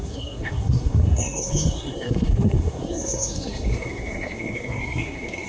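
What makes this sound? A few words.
songbird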